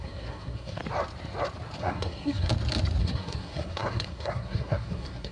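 Horse trotting on a sand arena: rhythmic hoofbeats, a few a second.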